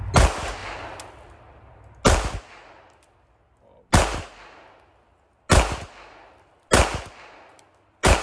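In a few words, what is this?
pistol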